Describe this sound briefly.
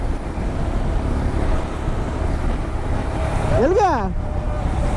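Motorcycle riding at steady speed: a low engine drone under a steady rush of wind over the microphone.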